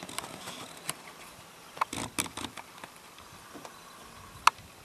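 Roe buck cropping grass and stepping through it: faint, scattered crisp clicks and rustles, with a cluster about two seconds in and one sharp click near the end.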